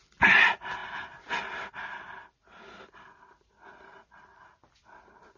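A person breathing hard and fast close to the microphone: a loud sharp breath about half a second in, then quick breaths about two a second.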